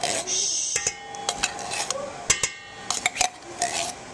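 Metal utensil tapping and scraping against a stainless steel mixing bowl as thick condensed cream of chicken soup is worked out into shredded chicken: an irregular string of sharp clinks and knocks.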